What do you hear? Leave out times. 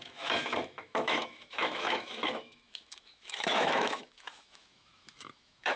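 Split firewood logs knocking and scraping as they are laid by hand into a rusty metal fire pit: a series of separate wooden knocks.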